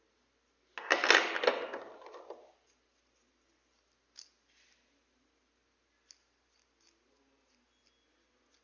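Clear plastic blister packaging crackling loudly for about two seconds as a toy accessory is pulled from it, followed by a few faint scattered clicks of small plastic parts being handled.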